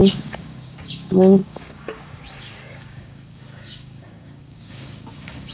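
Two short spoken words, then a low outdoor background with a few faint bird chirps.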